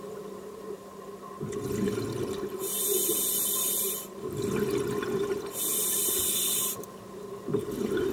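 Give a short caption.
Scuba diver breathing through a regulator underwater.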